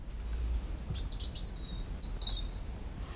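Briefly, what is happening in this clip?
Songbirds chirping in short scattered high calls over a steady low rumble of city background noise.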